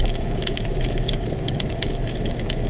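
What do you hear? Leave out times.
Underwater ambience heard through a waterproof camera housing: a steady low hum with a constant faint tone, peppered with scattered small clicks and crackles, and a few louder ticks.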